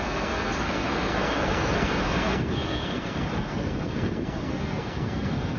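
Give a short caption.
City street traffic.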